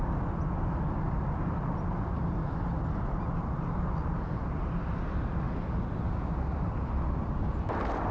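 Steady low rumble of wind on an outdoor microphone. About seven and a half seconds in it changes abruptly to crunching footsteps on a gravel path, with a few sharp steps.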